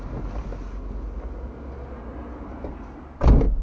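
A car door shutting with one heavy, muffled thud about three and a half seconds in. Before it, a low steady rumble of a car moving slowly past.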